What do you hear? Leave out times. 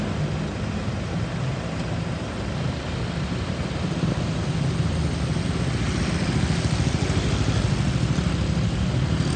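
Steady low rumble of road traffic.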